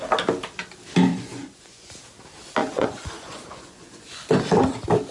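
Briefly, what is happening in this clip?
Handling noise from a phone being moved about and bumped: a few short knocks and clunks.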